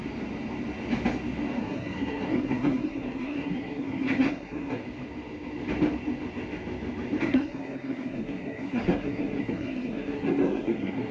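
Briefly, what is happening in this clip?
Passenger carriage of the Serayu train running along the track: a steady rumble from wheels and rails.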